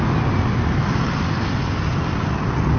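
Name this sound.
traffic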